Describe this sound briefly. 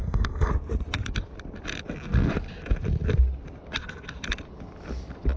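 Footsteps crunching through dry leaf litter: irregular crackles and scrapes, with a low rumble on the camera microphone.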